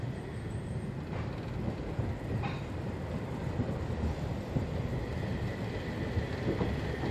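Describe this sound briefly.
Narrow-gauge steam train behind locomotive 99 4511 rolling into a station, growing steadily louder as it nears and slows to a stop.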